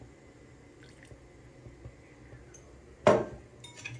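Vegetable oil poured from a glass jar into a large pot of lecho, a soft trickle of liquid. About three seconds in comes a single sharp knock, the loudest sound, followed by a few light clicks.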